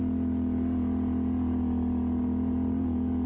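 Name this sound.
ATV engine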